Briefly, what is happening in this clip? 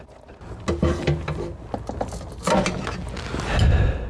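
Metal tool prying and scraping at the small lower oil pan of a 2008 Toyota Prius engine.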